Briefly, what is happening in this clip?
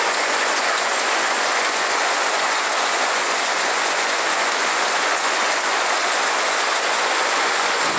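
Heavy rain falling steadily on wet concrete and puddles, a continuous hiss.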